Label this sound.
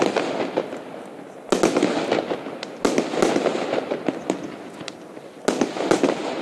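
firework cake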